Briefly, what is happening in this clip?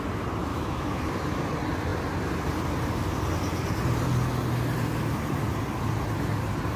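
Outdoor city road traffic.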